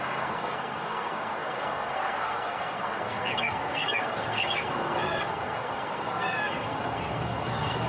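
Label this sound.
songbird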